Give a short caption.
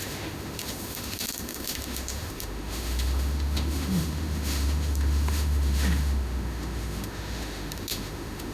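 Close-up chewing and crunching of a mouthful of food with fresh raw greens, in several spells, with small clicks and rustles of leaves being picked over.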